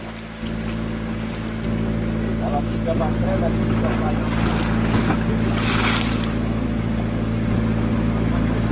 Rifles. Mentawai islands (West Sumatra. Indonesia)
The sea hitting the boat.
we must wait ... no waves